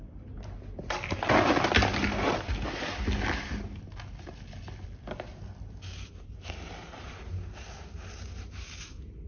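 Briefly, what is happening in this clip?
Fine table salt poured from a cardboard box onto a paper model village as fake snow.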